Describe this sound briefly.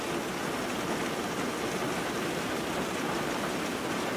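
Steady rain sound: an even, unbroken rushing hiss with no changes, the masking track typical of subliminal videos, under which the affirmations are meant to lie unheard.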